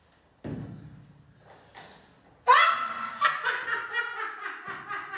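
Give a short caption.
A few soft knocks.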